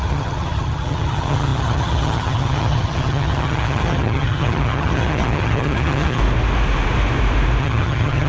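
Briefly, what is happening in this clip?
Car driving on a wet road, heard from a bonnet-mounted camera: a steady rumble of wind on the microphone with tyre and road noise on the wet asphalt.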